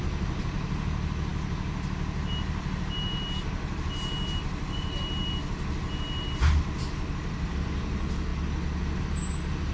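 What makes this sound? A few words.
bus engine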